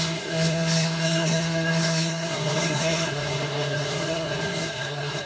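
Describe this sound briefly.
Wood lathe running with a tool or abrasive working the spinning red cedar bowl, a steady motor hum under a scratchy rasping noise.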